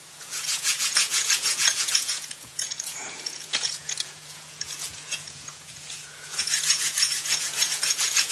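Floury hands rubbing and rolling dough between the palms in two spells of quick, scratchy strokes: the first about half a second in, the second from about six and a half seconds in until just before the end. A steady low hum runs underneath.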